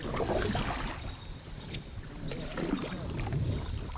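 Paddle strokes in creek water from a paddle board, with wind rumbling on the camera microphone.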